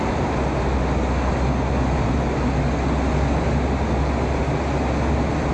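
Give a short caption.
Steady rushing noise of an open-top bus driving through a road tunnel: air and traffic noise echoing off the tunnel walls, with a low engine hum underneath.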